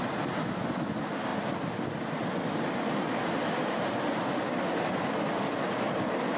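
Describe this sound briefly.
Ocean surf washing steadily onto a sandy beach, a continuous rushing noise, with some wind on the microphone.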